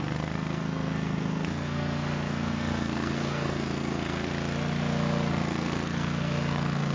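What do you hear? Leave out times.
Engine of an Ingersoll 7020L garden tractor with a front loader, running steadily. Its pitch dips and recovers several times as the tractor drives and works the loader.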